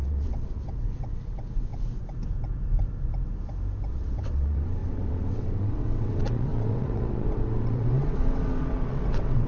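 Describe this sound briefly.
Road and engine noise inside a 2020 Toyota Corolla Hatchback's cabin while it drives: a steady low rumble.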